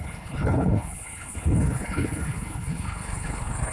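Helicopter's turbine engine running with a high whine that slowly drops in pitch over a low rumble, as it winds down after landing. A couple of short thumps come in the first two seconds.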